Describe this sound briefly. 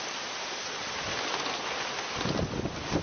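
Hurricane wind and heavy rain: a steady rush of driving rain and wind through the trees.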